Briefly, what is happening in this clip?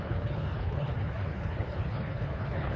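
Airbus A320-200 jet engines on the landing roll-out just after touchdown.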